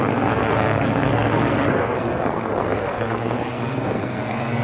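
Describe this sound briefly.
Quadcopter's electric motors and propellers buzzing steadily in flight, heard from a camera mounted on the craft itself; the pitch drifts up and down as the motor speeds change.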